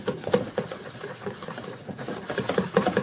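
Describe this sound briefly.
Wire whisk beating egg in a stainless steel bowl: fast, steady clinking and scraping of metal on metal.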